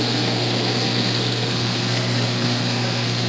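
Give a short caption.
Reef aquarium's circulation running: a steady rush of moving water over a constant low pump hum.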